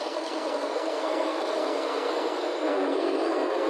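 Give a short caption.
JCB 3DX backhoe loader's diesel engine running while the machine drives and works its loader.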